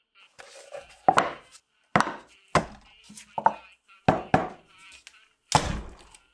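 Axe blade chopping into a raw chicken breast and striking the wooden cutting board beneath: a series of about nine sharp chops, some in quick pairs.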